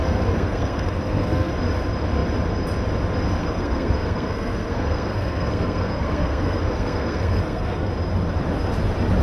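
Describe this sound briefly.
Inside the carriage of an ED4M electric suburban train running at speed.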